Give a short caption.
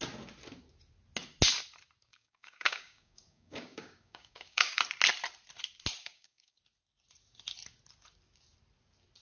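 Small plastic toy containers handled and a play-dough tub's plastic lid worked open by hand: scattered clicks, taps and short scratchy rustles.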